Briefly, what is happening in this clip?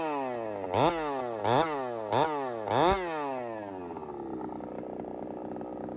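Gas chainsaw running at full throttle while cutting through a log.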